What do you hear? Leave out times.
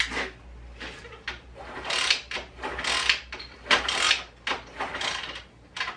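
Irregular clatter of hand work on a pit bike's engine: a dozen or so short metallic rattles, scrapes and clicks of parts and tools being handled, with short quiet gaps between.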